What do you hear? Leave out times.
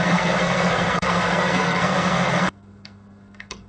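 Pillar drill running under load, a piloted counterbore cutter sinking a recess for a ball-bearing race: a steady motor hum under a loud hiss of cutting.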